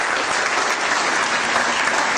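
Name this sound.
applause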